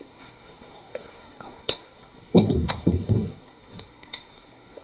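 Football shoulder pads being pulled on over the head and shoulders: scattered sharp plastic clicks and rustling, with a loud stretch of dull thumps and rustle about two and a half seconds in.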